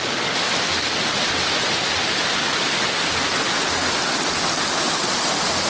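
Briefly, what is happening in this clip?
Water rushing over small rocky cascades in a shallow stream, a steady rush.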